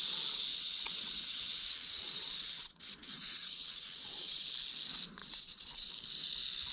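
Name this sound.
rattlesnake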